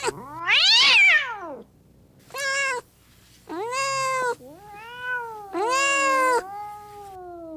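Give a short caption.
Domestic cats meowing over and over: a string of calls of varying length and pitch, some loud and high, others short and soft.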